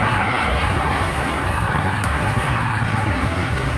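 Distant double-stack intermodal freight train, its container well cars rolling past: a steady rumble of steel wheels on rail.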